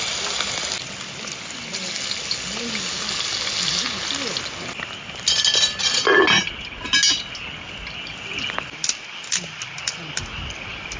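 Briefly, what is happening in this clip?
Hot oil sizzling as battered food deep-fries in a cast-iron Dutch oven over a wood fire, with small crackles and pops.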